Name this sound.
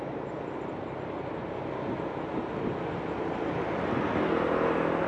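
vehicle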